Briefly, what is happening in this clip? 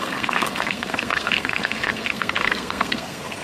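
Wet squelching and scraping as chili paste is stirred and scooped around a stone mortar.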